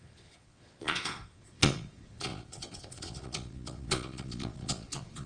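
A hard drive knocks once into a desktop PC's sheet-metal drive cage, then a screw is driven into the cage with a run of light, irregular metal clicks and ticks.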